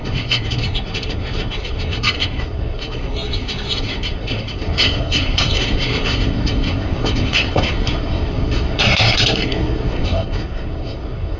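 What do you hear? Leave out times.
Steel spokes being unscrewed and pulled out of a bicycle hub-motor wheel: small metallic clicks, scrapes and rattles.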